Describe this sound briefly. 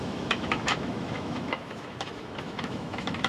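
Wooden parts of a folding table knocking and clicking together as its crossed legs and crossbar are fitted.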